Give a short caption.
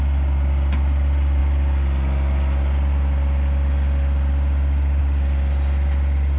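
John Deere 1023E subcompact tractor's three-cylinder diesel engine running steadily, with a few light clanks.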